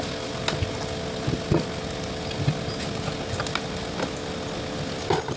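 Clicks and knocks of a power-supply board on an aluminium mounting plate being handled and set down on a workbench, with the loudest knocks about one and a half seconds in and near the end. A faint steady hum runs underneath.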